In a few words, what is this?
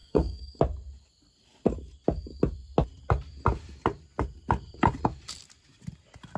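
chopping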